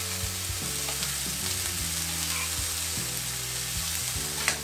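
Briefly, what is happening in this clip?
Shredded cabbage, carrots and sweet peppers sizzling as they stir-fry in a frying pan, with a wooden spoon stirring and knocking against the pan every so often.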